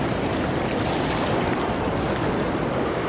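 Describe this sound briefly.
Ocean surf washing and breaking, with wind buffeting the microphone.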